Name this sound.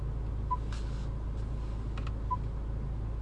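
touchscreen beep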